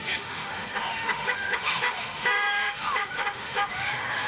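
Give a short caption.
Car horns honking in short toots.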